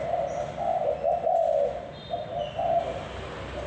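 A Thai-bred spotted dove cooing in low, pulsed notes: a run of coos for about two seconds, a pause, then a shorter coo near the end.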